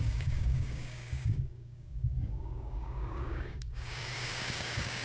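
Drawing hard on a vape: a long airy hiss of air pulled through the device that cuts off abruptly about one and a half seconds in, quieter breathing, then a second long draw from about four seconds in that also stops sharply.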